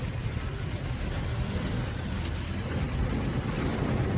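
Steady noise inside a car driving through heavy rain: the engine and tyres on a wet road, with rain hitting the windscreen.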